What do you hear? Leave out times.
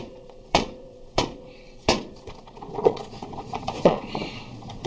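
Repeated heavy mallet blows on the rusted cast-metal rear brake drum of a 1997 Chevy Astro van, struck to break the rust holding the seized drum to the hub.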